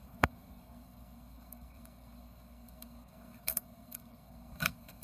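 Small clicks and taps from handling parts inside an opened cassette recorder: one sharp click about half a second in, then a few fainter clicks near the end, over a low steady hum.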